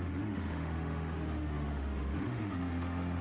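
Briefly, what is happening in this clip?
McLaren 600LT's twin-turbo 3.8-litre V8 running with repeated throttle blips, its note rising and falling.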